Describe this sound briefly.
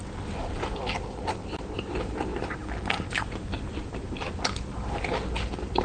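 Close-miked chewing of a soft-bun fish cheese burger.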